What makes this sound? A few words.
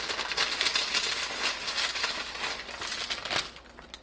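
potato chips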